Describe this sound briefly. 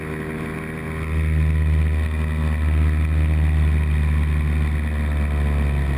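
Nirvana Rodeo paramotor's two-stroke engine running steadily in flight, its pitch drifting up and down a few times, with wind hiss on the helmet-mounted microphone.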